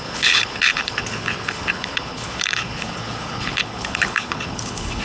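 Footsteps: a dozen or so irregular, sharp crunches and clicks underfoot, the loudest near the middle and just before the end.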